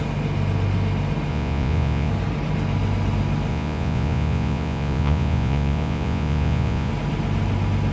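Heavy diesel engine running steadily at low revs: a deep, even hum that swells and dips about once a second.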